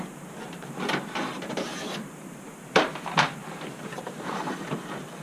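Handling noise from an opened desktop computer tower being worked on: a few sharp knocks and clicks against its metal case, the loudest two about two and a half seconds in.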